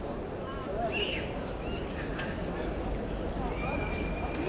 Antwerpen, Belgique - Strohviol player
A very poor person is badly playing strohviol, a small violin coming from Romania.
Antwerpen, Belgium